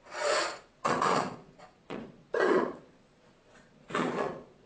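Aluminium pots and a pot lid being handled at the stove: about five short scrapes and clanks of metal, the loudest a sharp knock about a second in.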